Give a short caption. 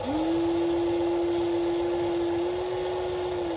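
Electric motors of a Huina RC excavator whining as the boom, arm and bucket move while it digs soil.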